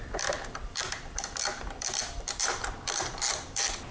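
Socket ratchet wrench clicking in a run of short, uneven strokes, about three a second, as half-inch acorn nuts are backed off a motorcycle turn-signal bracket.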